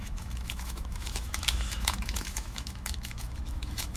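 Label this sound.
card wrapper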